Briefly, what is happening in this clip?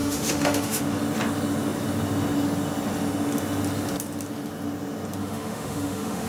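Compressor nebulizer motor running with a steady hum, with a few brief knocks or rustles over it.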